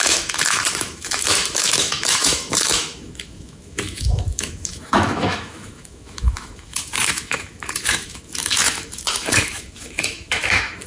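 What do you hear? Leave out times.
Clear plastic wrapper crinkling and tearing as a block of soft modelling clay is peeled out of it by hand.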